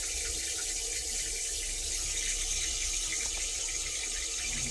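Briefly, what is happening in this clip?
Stainless-steel railcar toilet being flushed. A few clicks and knocks come as the flush button is worked.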